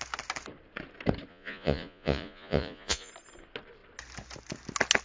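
Airsoft gun shots and handling knocks: a few heavy thuds through the middle, then a quick run of sharp clicks near the end.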